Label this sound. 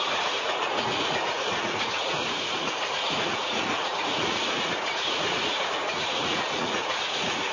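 train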